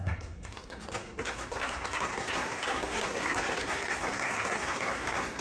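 Audience applauding, swelling over the first couple of seconds and then going on steadily.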